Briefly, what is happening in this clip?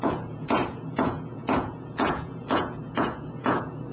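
Knife chopping steadily on a wooden cutting board, mincing raw sashimi-grade tuna.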